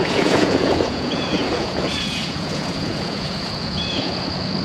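Pond-side ambience: a steady high-pitched insect drone, with three short bird chirps spread through it.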